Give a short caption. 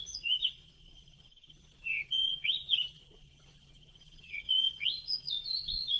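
Oriental magpie-robin singing.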